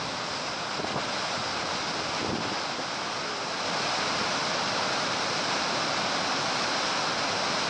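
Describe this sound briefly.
A muddy flash-flood river pouring over a canyon drop as a waterfall, a loud, steady rushing of heavy floodwater.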